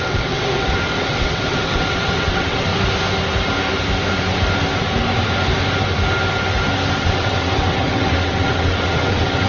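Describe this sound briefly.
Airbus Beluga XL taxiing, its Rolls-Royce Trent 700 turbofans running with a steady whine over a constant rumble.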